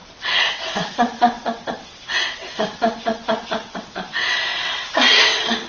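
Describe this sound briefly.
Sustained laughter-yoga laughing.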